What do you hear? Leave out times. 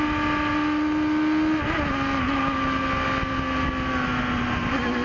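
Radical SR4 race car's engine heard from the open cockpit, running hard at high revs under acceleration, with wind and road noise.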